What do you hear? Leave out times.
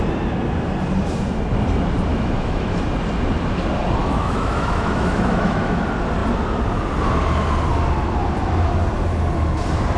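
Downtown street traffic heard from a moving bicycle: a steady rumble of passing cars and trucks, with wind on the microphone.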